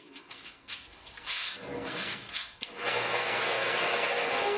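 A few short knocks and clicks, then a wood lathe switched on about three seconds in: the motor runs up and keeps a steady whir with the square-cornered, glued-up cherry blank spinning between centers.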